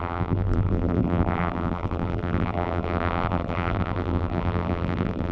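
Alenia C-27J Spartan's two Rolls-Royce AE 2100 turboprop engines and propellers running as the transport comes in on approach to land, a steady, loud rumble.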